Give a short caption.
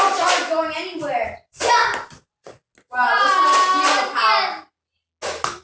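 A boy's voice talking and exclaiming in bursts, too unclear to make out, with a few sharp smacks in between.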